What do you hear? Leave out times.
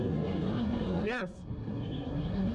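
Motorcycle engine running at a steady speed while riding on the highway, with wind rush on the helmet-mounted microphone.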